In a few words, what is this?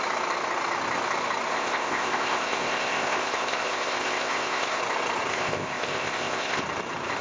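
truck engine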